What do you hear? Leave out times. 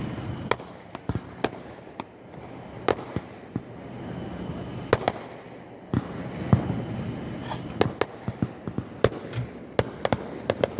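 Aerial fireworks shells bursting in quick, irregular succession: dozens of sharp bangs and cracks over a continuous low rumble.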